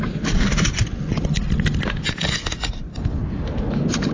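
Handling noise: irregular clicks and scrapes, the sharpest about two seconds in, over a low steady rumble.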